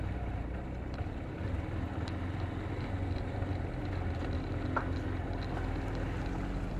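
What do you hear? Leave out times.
Motorcycle engine running at low speed, with wind rumbling on the microphone.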